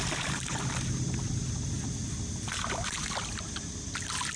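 A small hooked bass splashing at the water's surface as it is reeled in toward the boat, in short bursts near the start, about three seconds in and again near the end, over a steady low rumble.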